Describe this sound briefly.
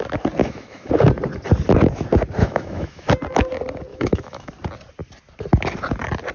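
Irregular clicks, knocks and rubbing from hands handling plastic car-door trim parts and a phone held close to them.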